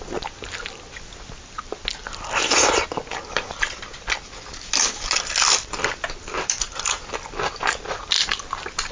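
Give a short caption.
Close-up eating sounds: a person biting and chewing mutton curry with rice, with wet chewing and irregular crunchy bites.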